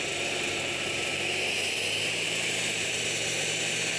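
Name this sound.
snowmobile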